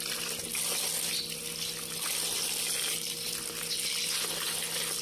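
Running water pouring over eggplants in a plastic basket as a hand rubs and turns them, the splashing swelling and dipping. A steady low hum runs underneath.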